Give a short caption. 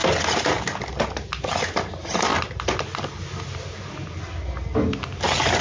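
Toy RC stunt car running in short bursts, its plastic body and wheels clattering and scraping on a hard floor as it flips and spins.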